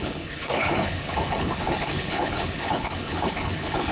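A 5-inch gauge narrow-gauge Bagnall-style live steam locomotive running on compressed air with its wheels off the track, probably in reverse. It has a light, regular exhaust beat, with a louder puff of air just under a second in. The engine is running evenly after its valves were reset.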